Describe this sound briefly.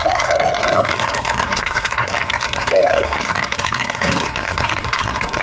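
Small audience applauding with scattered cheering whoops.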